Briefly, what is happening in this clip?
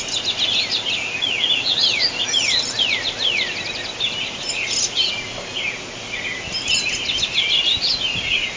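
Pre-dawn chorus of many songbirds singing at once.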